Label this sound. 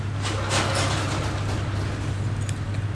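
fishing reel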